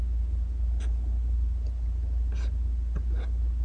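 A steady low hum, with a few faint soft clicks about one, two and a half and three and a quarter seconds in.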